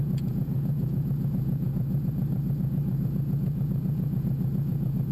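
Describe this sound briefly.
De Havilland Canada DHC-2 Beaver floatplane's nine-cylinder Pratt & Whitney R-985 radial engine running steadily, heard from inside the cockpit while the seaplane taxis on the water. The pitch and level hold even throughout, with no run-up to takeoff power.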